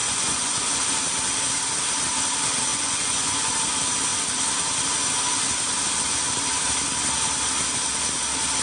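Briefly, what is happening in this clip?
Belt-driven band sawmill running steadily with its blade not yet in the log: an even mechanical hum with a steady high whine, no cutting sound.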